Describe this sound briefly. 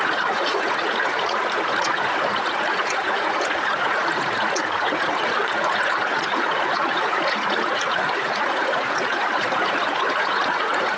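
Shallow rocky river flowing steadily, an even babble of running water over stones.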